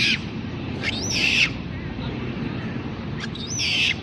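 Infant macaque crying: three high-pitched calls, each rising then falling, spaced about a second and then two and a half seconds apart.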